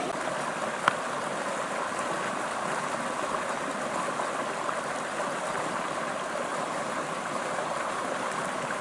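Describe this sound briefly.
A shallow rocky stream running steadily.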